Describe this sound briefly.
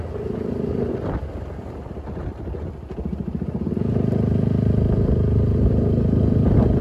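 Husqvarna motorcycle engine running at road speed, with wind rushing over the microphone.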